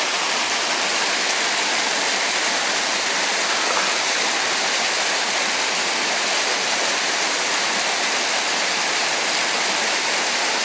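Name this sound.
running water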